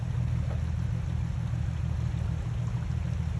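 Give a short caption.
Off-road vehicle's engine running low and steady, with a noisy hiss over it.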